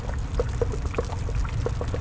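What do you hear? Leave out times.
Water pouring and trickling steadily into a small garden pond, with many small splashes and drips over a low rumble.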